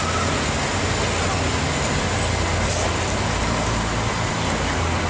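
Steady road-traffic noise with a low engine hum underneath.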